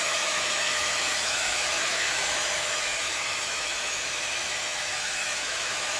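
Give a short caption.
Handheld 5-in-1 hot air brush with a round bristle brush attachment, its fan blowing. It switches on abruptly and runs as a steady rush of air with a faint hum.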